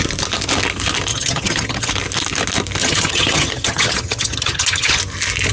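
Small clear plastic bag crinkling and rustling in the fingers as it is worked open to take out a replacement rubber seal. The crackles come in a quick, irregular run and die away near the end.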